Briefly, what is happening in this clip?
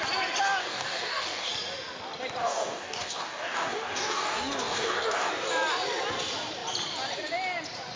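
A basketball bouncing on a hardwood gym floor as players dribble it during a game, with voices around it.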